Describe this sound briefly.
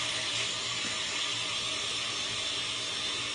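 A countertop blender running steadily, liquefying a thin mix of achiote paste, garlic, orange juice and vinegar.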